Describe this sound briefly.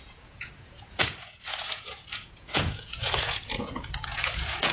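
Short-handled hoe chopping into damp soil, several sharp strikes with dirt crumbling and clods being broken up by hand between them.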